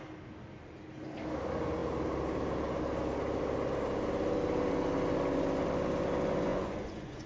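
Mammut Select VMK 250 CNC 601 multi-needle double lock chainstitch quilting machine running. It comes up about a second in with a steady mechanical hum and fast, even beat, and stops near the end.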